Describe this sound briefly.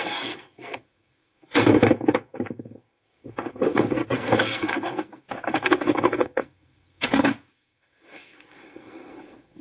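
Littlest Pet Shop plastic toy figures and a plastic compartment storage case being handled.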